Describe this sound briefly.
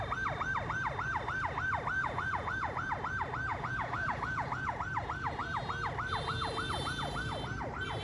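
Fire engine siren on a fast yelp, its pitch sweeping rapidly up and down without a break, over the low rumble of idling motorbikes and traffic.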